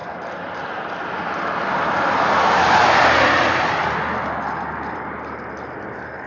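A vehicle passing by on the road: a rushing noise that swells to its loudest about two and a half seconds in, then fades away.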